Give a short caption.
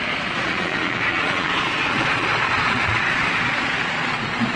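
Jouef 141 HO-scale model steam locomotive, digitally converted with its motor in the tender, running in reverse along the track: a steady rushing noise of the small motor and the wheels on the rails.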